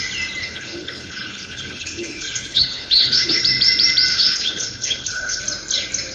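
Birdsong from a nature video's soundtrack played through the Dell Latitude 7420 laptop's built-in speakers: dense, rapid chirping repeating throughout, over a faint steady low hum.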